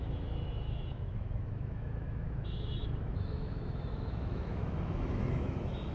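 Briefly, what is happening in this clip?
Busy city road traffic: a steady rumble of vehicle engines and road noise.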